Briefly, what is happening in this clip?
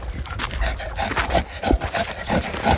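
A Saint Bernard panting as it walks, with a steady run of footsteps crunching on a gravel path.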